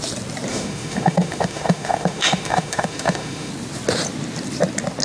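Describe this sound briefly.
Pit bull chewing at his own toenails: irregular clicks and crunches of teeth on the nails, with a few sharper snaps.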